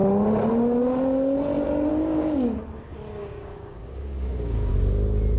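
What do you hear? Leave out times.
Nissan GT-R's twin-turbo V6 through a GReddy aftermarket exhaust, making three hard launch-control starts and full-throttle pulls. In each, the engine note rises steeply and drops back at quick upshifts.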